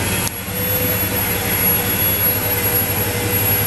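Diesel engine of a Claas Axion farm tractor running hard and steady under full load as it drags a weight-transfer pulling sledge, with a brief dip in loudness about half a second in.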